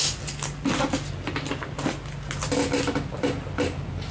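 Brown kraft wrapping paper ripping briefly at the start, then faint rustling and a few light taps as a paper-wrapped book is handled and torn open.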